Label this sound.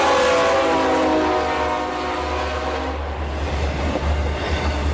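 freight train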